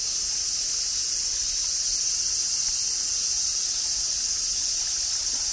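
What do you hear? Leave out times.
Steady, unbroken high-pitched chorus of insects, with a low rumble underneath.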